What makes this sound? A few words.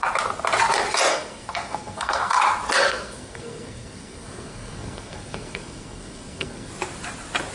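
plastic housing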